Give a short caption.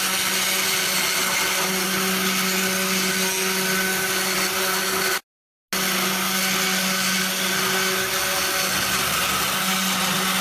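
Desktop CNC router's spindle running steadily as its bit mills grooves into a painted wooden board: a constant motor hum under a dense cutting hiss.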